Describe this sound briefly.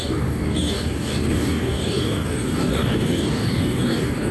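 Outdoor ambience.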